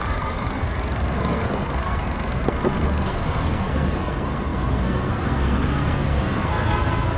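Steady low ambient rumble, like traffic noise, with a couple of faint clicks about three seconds in.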